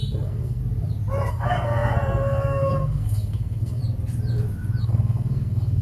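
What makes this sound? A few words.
rooster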